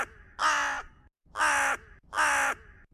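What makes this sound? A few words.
rook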